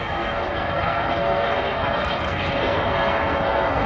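Jet engines of an Airbus A330 airliner running as it rolls along the runway: a steady rumble with high whining tones over it, getting a little louder in the first second or so.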